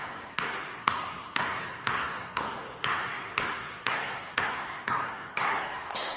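Basketball dribbled steadily on a hardwood gym floor, about two bounces a second, each bounce echoing in the large hall. The last bounce, near the end, is sharper and brighter.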